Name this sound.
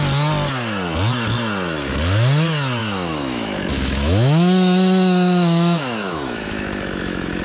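chainsaw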